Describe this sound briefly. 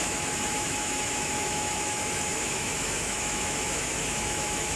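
Steady roar of industrial machinery at an aluminium melting and holding furnace, with a thin whine that fades in and out.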